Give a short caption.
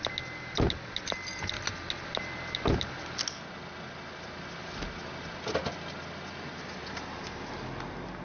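Rapid clicking of a smartphone's touchscreen keyboard as a text is typed.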